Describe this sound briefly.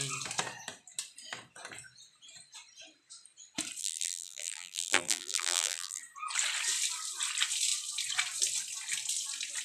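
Water splashing over a small air-cooled motorcycle engine, rinsing off an oxalic acid and dish-soap degreaser.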